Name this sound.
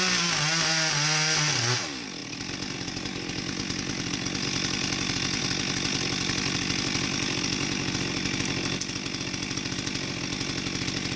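chainsaw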